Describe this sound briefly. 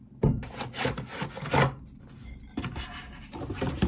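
Cardboard box and paper packaging rubbing and scraping in irregular bursts with short pauses as a parcel is opened and ceramic plates are unwrapped.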